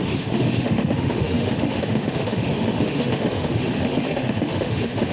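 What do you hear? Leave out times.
The August Kranti Tejas Express, hauled by an electric locomotive, approaches at speed.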